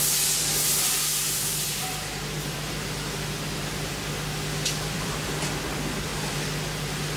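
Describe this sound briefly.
Fadal VMC4020HT vertical machining center powered up and idling, giving a steady low hum.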